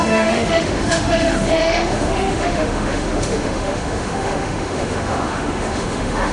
Sofia, Women´s Market - Women´s Market II
Sofia, Bulgaria, 6 October 2012, ~14:00